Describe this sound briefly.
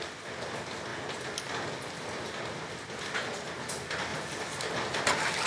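Playing cards being handled and laid down on a wooden bench: a few sharp taps.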